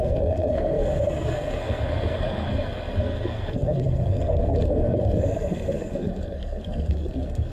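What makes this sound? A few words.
scuba bubbles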